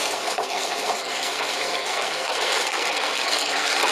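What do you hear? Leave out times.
N gauge model train running on the layout: a steady small-motor whir with fast, fine clicking of the wheels over the track, swelling and easing slightly as it moves.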